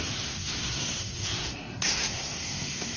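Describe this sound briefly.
Paint spray gun hissing as it sprays mixed paint onto a steel bicycle frame and fork, in long passes broken by short stops as the trigger is let go.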